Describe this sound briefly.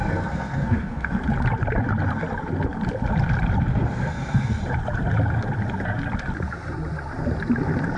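Underwater sound picked up by a diving camera: a steady, muffled water rumble.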